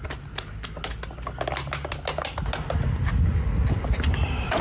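Irregular sharp clicks and crackles from a soft plastic collapsible water bag being handled and flip-flops on the pavement, with a low rumble a few seconds in and one louder click near the end.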